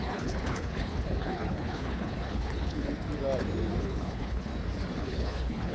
Binuaral recording of the general atmosphere.
Den Haag, Netherlands